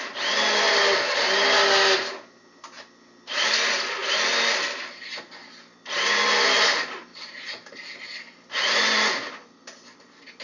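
Handheld Chefman immersion blender run in four separate bursts, each a loud motor whine, the first and longest lasting about two and a half seconds. It is puréeing simmered strawberries into syrup in a metal saucepan.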